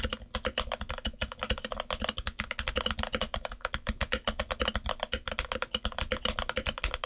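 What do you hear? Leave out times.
Continuous fast typing on a Redragon K530 mechanical keyboard fitted with Gateron Milky Yellow switches and Cherry-profile PBT keycaps. It is dampened with switch pads and felt and neoprene foam.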